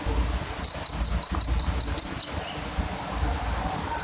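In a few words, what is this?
insect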